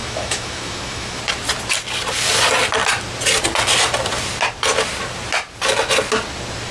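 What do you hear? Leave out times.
A cat's paw scraping and tapping inside a cardboard treat puzzle box.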